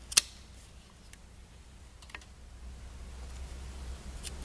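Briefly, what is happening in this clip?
Pliers clicking on the metal clamp of the coolant hose at the back of a snowmobile cylinder head while the clamp is worked off.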